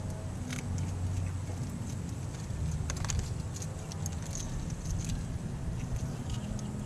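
Small, scattered crackles and clicks of eggshell breaking as an egg is peeled by hand, with one sharper click near the end, over a steady low rumble.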